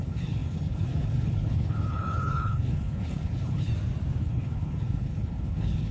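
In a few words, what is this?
animal call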